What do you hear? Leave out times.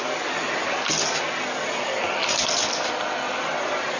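Miele canister vacuum cleaner running steadily over carpet, with several short, high crackling rattles as small bits are sucked up through the floor head.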